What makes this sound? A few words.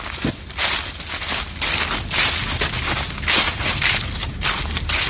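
footsteps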